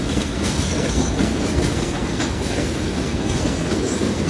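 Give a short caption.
Freight cars rolling past at a grade crossing: a steady rumble with wheels clicking over the rail joints.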